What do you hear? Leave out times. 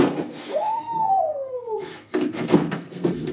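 Plywood camper panel being worked into a tight fit: irregular wooden knocks, bumps and rubbing.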